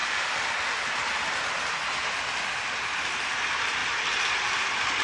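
K-line O-gauge boxcab model locomotive and its boxcars running on three-rail track: a steady running noise of motor and wheels on the rails.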